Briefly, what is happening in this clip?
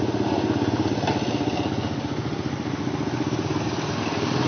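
An engine running steadily, a low even hum with a fast regular throb.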